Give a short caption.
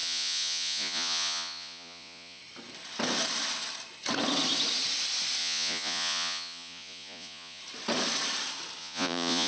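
Schirmer Powasert through-feed screwing machine driving screws into a window profile.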